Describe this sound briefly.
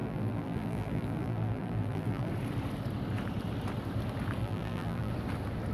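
Steady rush of a flooded river's fast, muddy current, mixed with wind rumbling on the microphone.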